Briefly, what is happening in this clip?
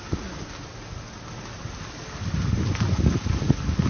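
Wind buffeting the microphone of a phone held at the open window of a moving 4WD, over the rumble of the vehicle on a dirt track.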